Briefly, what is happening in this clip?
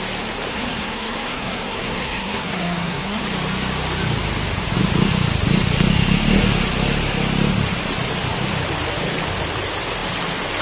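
Floodwater rushing through a street: a steady hiss of flowing water.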